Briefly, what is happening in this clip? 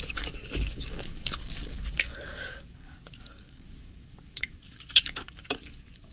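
Close-miked eating sounds: a person chewing and biting spicy Indonesian meatballs in broth, with irregular wet clicks and scrapes.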